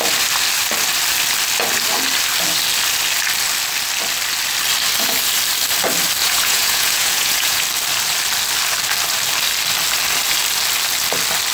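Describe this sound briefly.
Fish steaks shallow-frying in hot oil in a nonstick pan.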